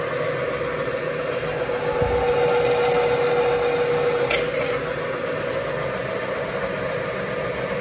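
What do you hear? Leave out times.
Milling machine switched on with a click.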